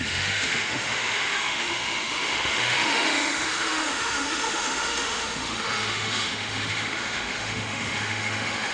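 Small diesel engine of a tracked rice-transport cart running as the cart crawls across the paddy stubble, with a steady low hum and a dense clatter. It gets louder about half a second in as the cart comes close.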